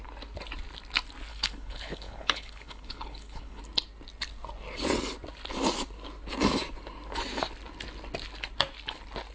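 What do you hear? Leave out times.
Close-miked eating of stir-fried wide starch noodles with egg: wet chewing and mouth clicks throughout, with a few longer slurps of noodles spread through.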